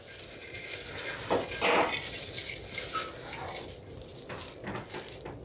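Light clinks and rustles as Christmas ornaments are handled and hung on an artificial tree's branches, with one short, louder sound about two seconds in.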